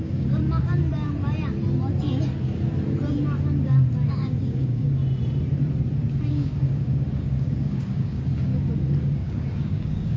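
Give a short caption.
A steady low hum, as of a motor or machinery, runs loud and unchanging, with faint voices in the background now and then.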